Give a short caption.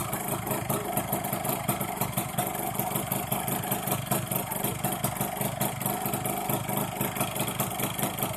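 Yamaha F1ZR's single-cylinder two-stroke engine idling steadily, heard up close beside the cylinder.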